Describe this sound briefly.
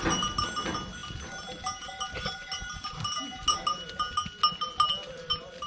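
A flock of goats and sheep milling about, their neck bells clinking and ringing over and over, with an animal call now and then.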